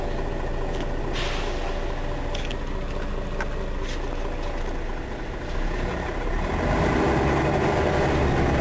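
Mercedes-Benz Citaro city bus engine idling at a stop, a steady low rumble. About six and a half seconds in, the rumble grows louder and deeper.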